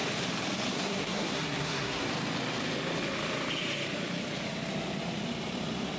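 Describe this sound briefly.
Several go-kart engines running on a dirt oval, a steady buzzing drone whose pitch wavers slightly as the karts circulate.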